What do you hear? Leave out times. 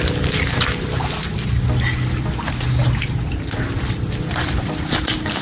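Water dripping and trickling from a wet cast net being shaken and handled as mullet are picked out of it.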